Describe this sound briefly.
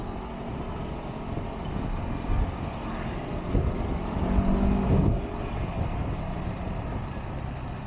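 Yamaha NMAX 155 scooter's single-cylinder engine running steadily under way, its drone rising and falling a little with the throttle, over road and wind noise. A few sharp thumps come from the rough concrete surface.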